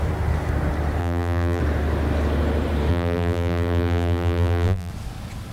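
Gusty wind buffeting the camcorder's microphone: a loud, steady low rumble that cuts off abruptly about four and a half seconds in, leaving a quieter hiss.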